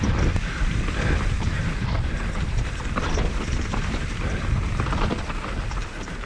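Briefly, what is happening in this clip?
2019 YT Capra full-suspension mountain bike descending a rough trail: continuous tyre and trail noise with frequent knocks and rattles from the chain and suspension, and wind rumbling on the microphone.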